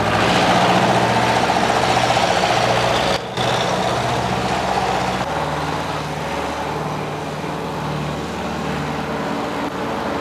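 Forklift truck engine running steadily as the truck is driven, with a short break about three seconds in and a change in the engine note about two seconds later.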